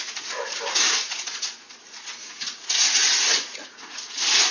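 Gift wrapping paper being torn and crinkled as a present is unwrapped, in several rustling bursts: a short one about a second in, a longer one around three seconds, and another near the end.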